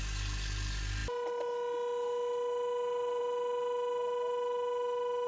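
Vacuum pump's electric motor running with a steady low hum as it evacuates the heat pump's refrigerant circuit to remove the air. About a second in, the sound switches abruptly to a steady high-pitched tone, like a dial tone.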